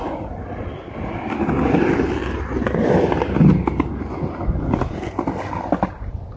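Skateboard wheels rolling through a concrete bowl, the rumble swelling and fading as the rider carves, with several sharp clacks of the board in the middle.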